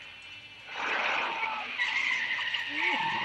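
Car tyres skidding on a film soundtrack: a rush of noise about half a second in, then a long, steady high-pitched tyre squeal.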